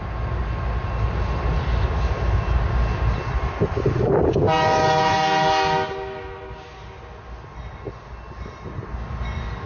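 Canadian Pacific freight train's diesel locomotive approaching, sounding one horn blast of about a second and a half about four and a half seconds in, over the low rumble of the engines.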